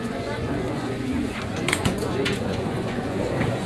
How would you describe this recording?
easter weekend, busy bus terminal, long distance busses start here